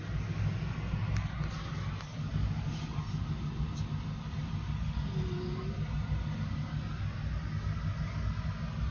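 Store ambience: a steady low rumble with a few light clicks and faint distant voices.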